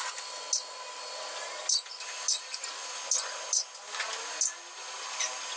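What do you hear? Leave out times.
Irregular sharp metallic clicks and clanks of hand tools and steel parts being handled and fitted at a tractor's front axle and power-steering linkage, over a faint steady high whine.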